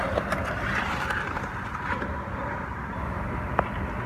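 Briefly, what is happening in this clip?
Skateboards rolling on a concrete bowl, with several sharp clacks of boards striking the concrete over a steady low rumble.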